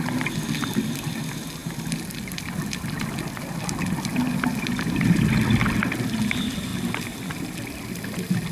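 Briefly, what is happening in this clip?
Scuba regulator exhaust heard underwater.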